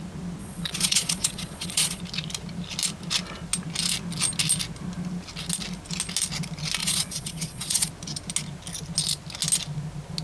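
Cupronickel 50p coins clinking against each other in the hands as they are picked through one at a time: many short, irregular clinks that start about half a second in.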